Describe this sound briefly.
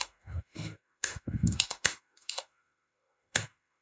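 Irregular clicks, taps and knocks of a printed circuit board and hand tools being handled on a workbench while capacitors are desoldered from an amplifier power supply board, with short quiet gaps between them.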